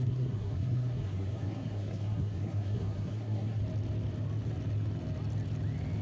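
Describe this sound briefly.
Engines idling steadily at a truck pull: a pickup truck hitched to a pulling sled, waiting at the line.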